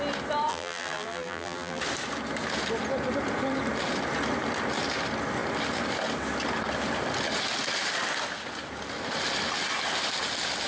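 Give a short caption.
Broken hard-plastic crate scrap clattering and rustling as a woven plastic sack full of it is handled and tipped out onto a heap of crate pieces, making many irregular clacks and knocks.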